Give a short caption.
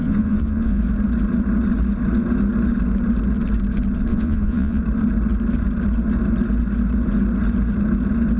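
Steady rolling hum of a knobby mountain-bike tyre on asphalt.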